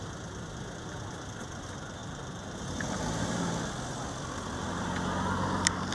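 A steady low engine hum, like an idling motor vehicle, that grows louder from about halfway through. Near the end comes a single sharp crack of a cricket ball impact in the nets.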